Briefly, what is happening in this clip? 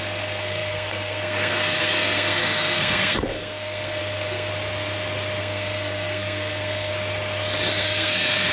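Canister vacuum cleaner running steadily with a constant motor whine and hum.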